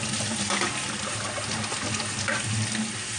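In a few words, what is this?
water tap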